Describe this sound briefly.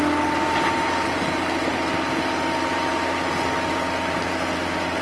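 The boom lift's Nissan A15 four-cylinder gas engine running.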